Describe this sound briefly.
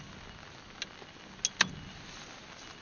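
Camping cot being fitted with extra legs: several sharp plastic-and-metal clicks as the legs are levered onto the frame, two of them close together, with a short rustle of fabric and gear shortly before the last click.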